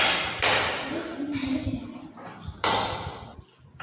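Metal spoons and forks striking ceramic plates of noodles: four sharp clinks, each ringing away.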